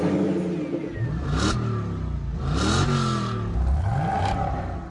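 Car engine revving, its pitch climbing and falling back about three times, then fading out at the end.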